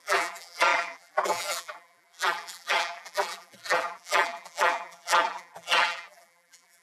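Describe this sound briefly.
Kitchen knife slicing king oyster mushroom into strips on a wooden cutting board.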